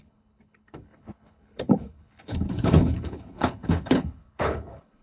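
Small clicks as the cap comes off a plastic gallon water jug. Then, about two and a half seconds in, water glugs out of the jug into a small metal saucepan for about two and a half seconds.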